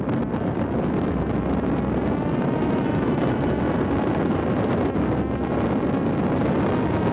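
Strong wind buffeting the microphone: a loud, steady rushing with a faint, wavering whine above it.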